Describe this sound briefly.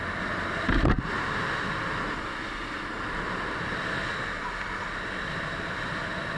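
Wind rushing over the camera microphone on a moving motorcycle.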